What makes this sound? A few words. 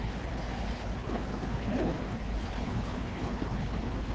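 room noise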